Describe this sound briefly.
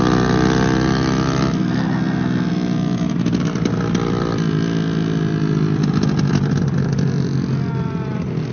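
Motorcycle engine running as the bike rides along.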